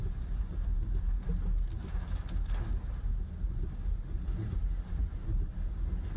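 Car driving on a wet, water-covered road in heavy rain, heard from inside the cabin: a steady low rumble of the car and tyres with rain on the body.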